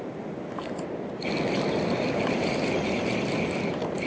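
Spinning fishing reel whirring steadily, starting about one and a half seconds in, with a faint click or two before it.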